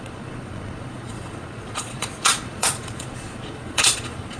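A few sharp plastic-and-metal clicks, about four in the second half, as a bit is pulled from the 8-in-1 screwdriver and the next bit is snapped into its shaft.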